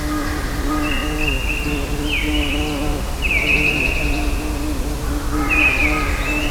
path of seasons, march forest, piramida - bumblebee, dry leaves